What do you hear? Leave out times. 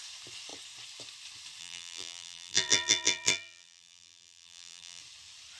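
Masala sizzling as it fries in a metal kadhai, with a spoon scraping and knocking against the pan as it is stirred.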